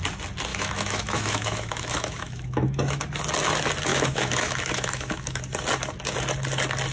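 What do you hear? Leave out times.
Plastic poly mailer crinkling and rustling as it is handled, cut open with scissors and pulled off a boxed item. The crackling is irregular, with a few short pauses and some sharp clicks.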